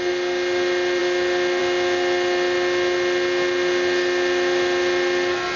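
Hydraulic pump and motor of a 200-ton hydraulic press running with a steady whine as the ram travels down in fast close. Its strongest tone drops away shortly before the end, as the press changes over toward slow pressing.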